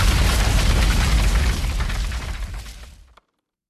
Sound effects > Other
war zone after strike cracklings